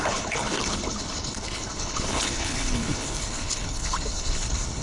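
A fishing kayak on a river: water splashing and dripping off the paddle blade at the start, then scattered small clicks and knocks from the gear, with one sharp click near the end.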